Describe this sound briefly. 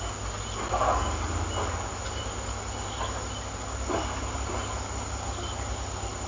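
Insects chirring steadily, an unbroken high-pitched drone, with a few brief soft rustles.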